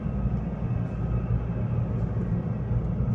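Steady low mechanical rumble of background machinery, with a faint steady whine above it.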